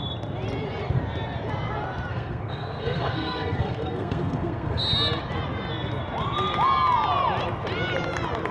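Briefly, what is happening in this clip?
Indoor volleyball game: a steady hubbub of voices in a large hall, with the knocks of the ball being played.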